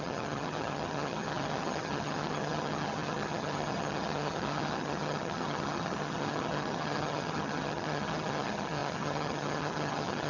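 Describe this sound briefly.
Syil X7 CNC mill's table traversing slowly along the X axis under jog.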